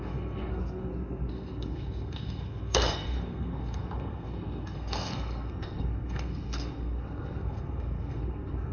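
Plastic phone-holder clamp and metal arm of a swivel table stand being handled and fitted together: one sharp click about two and a half seconds in, then two softer knocks and a few faint ticks.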